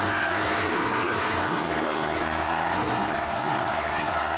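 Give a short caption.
Several sprint car buggies racing on a dirt track, their engines revving hard, rising and falling in pitch as they accelerate out of a bend and pass one after another.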